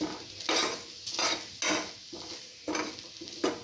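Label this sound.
stirring pan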